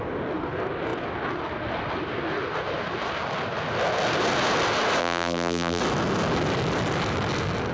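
F-35 fighter jet taking off at full power, its engine a steady rushing jet noise that gets louder and brighter about halfway through as it lifts off and climbs away on afterburner.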